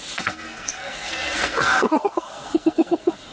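A man laughing, with a short exclamation about one and a half seconds in and a run of quick laughs soon after. Between them, a rising hiss of BMX tyres rolling over concrete.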